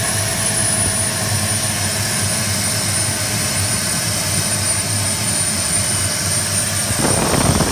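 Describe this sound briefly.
Stuttgart Engineering STV 130 small turboprop engine running.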